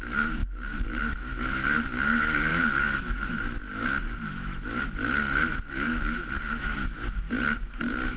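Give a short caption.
Dirt bike engine running steadily while riding a snowy forest track, with clatter and buffeting from the ride.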